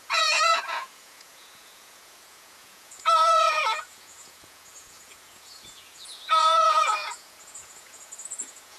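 A young rooster trying to crow, not very successfully, from inside its coop house: three short, high, strained crows about three seconds apart.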